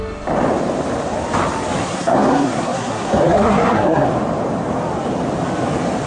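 Tall show-fountain water jets shooting up and spraying as a loud rushing noise, with two stronger surges about two and three seconds in.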